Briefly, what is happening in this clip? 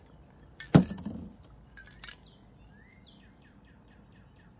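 Aerosol spray-paint can hissing in bursts.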